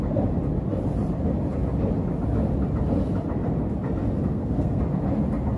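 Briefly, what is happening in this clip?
Running escalator in a metro station: a steady low rumble with a few faint clicks from the moving steps.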